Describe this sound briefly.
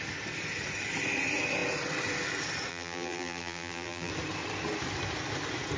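HO-scale model trains running on the layout's track: a steady hum of small electric motors and wheels rolling on the rails.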